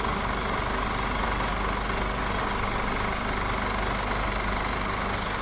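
Steady hiss and hum with no distinct events: the noise floor of a silent film transferred from VHS tape.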